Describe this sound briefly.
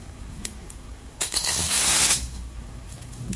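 Plastic wrapping of an L.O.L. Surprise ball being handled and peeled.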